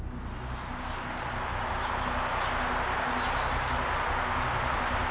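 Outdoor ambience: small birds chirping now and then over a steady rushing hiss and a low hum.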